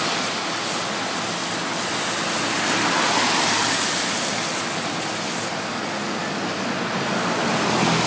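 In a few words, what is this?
car tyres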